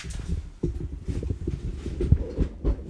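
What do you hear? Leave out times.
Irregular light knocks, clicks and rustling of handling noise as things are moved about on a workbench.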